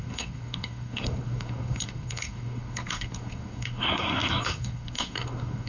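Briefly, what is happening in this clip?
Scattered small, sharp metallic clicks and ticks of a lever-lock pick and tensioner working inside a six-lever ERA Big 6 lever lock as the levers are lifted. The clicks come at an uneven pace.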